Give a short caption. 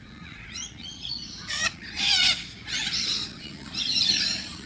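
Corellas (white cockatoos) screeching: about a dozen short calls, some in quick pairs, over a low steady rumble.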